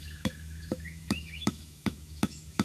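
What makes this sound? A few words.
stake pounding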